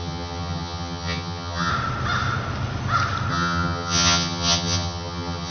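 A crow cawing a few times, short calls about one and a half seconds in, over a steady low hum. Near the end, dry leaves crunch and rustle loudly under a deer's hooves as it steps forward, the loudest sound.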